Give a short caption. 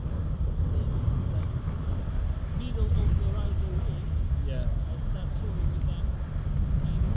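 Wind rushing over the camera microphone in flight under a tandem paraglider: a steady, heavy low rumble.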